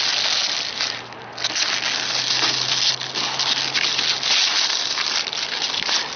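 Clear protective plastic film being peeled off a MaxxAir roof fan's glossy plastic lid, crackling and crinkling, with a brief lull about a second in.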